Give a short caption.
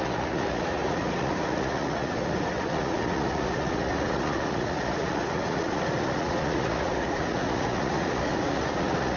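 Diesel locomotives idling steadily while standing at the platform, a constant engine rumble with a faint steady whine.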